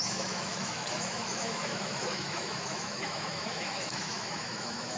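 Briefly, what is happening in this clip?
Steady high-pitched drone of an insect chorus.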